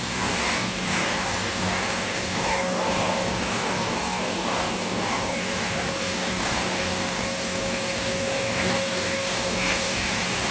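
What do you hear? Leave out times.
Steady drone of a vacuum cleaner motor running throughout.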